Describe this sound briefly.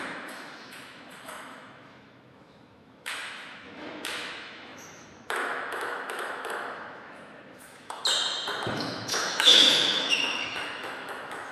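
Table tennis rallies: a plastic ball clicking off rubber-covered paddles and the table in quick exchanges, with pauses between points.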